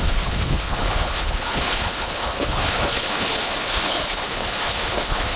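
Crickets chirping in a steady high trill, with a low rumble underneath.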